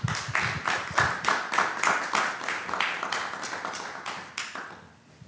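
A small audience clapping, with the individual claps distinct, dying away near the end.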